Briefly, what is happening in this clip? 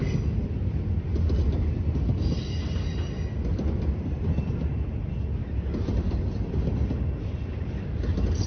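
Freight train cars rolling past close by: a steady low rumble of steel wheels on rail with clacking over the rail joints.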